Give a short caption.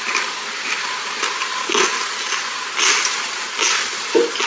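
Close-miked mouth sounds of chewing a wrap of half-dried herring gwamegi with seaweed and vegetables: a run of small wet clicks and smacks.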